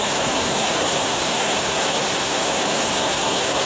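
Water rushing steadily over the rocks of a shallow creek, a continuous even rush of fast-flowing water.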